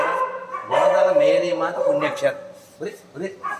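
A man talking in a raised voice, with a long drawn-out stretch in the first half, then shorter bursts of talk.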